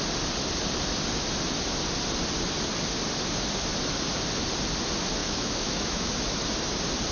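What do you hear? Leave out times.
Steady pink noise test signal, an even hiss across the whole range. It is being played to measure a dynamic microphone's frequency response on a real-time analyzer.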